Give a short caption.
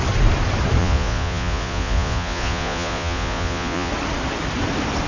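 Steady wind on the microphone over the even hiss of distant surf.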